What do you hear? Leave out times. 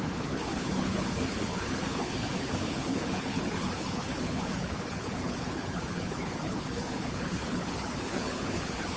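Steady, even background noise of a ballpark, with no distinct crack of the bat or pop of the catcher's mitt standing out.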